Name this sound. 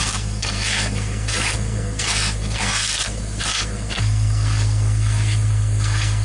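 scraping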